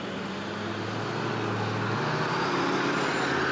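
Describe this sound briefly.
Road traffic.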